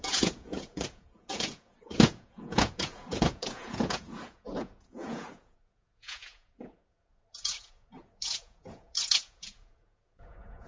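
Black steel 19-inch rack rails being handled: knocking against one another and scraping and sliding on cardboard as they are lifted off a stack and set down. There is a busy run of knocks and scrapes at first, then a few sharp separate clanks near the end.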